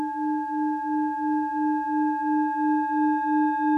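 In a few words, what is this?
singing bowl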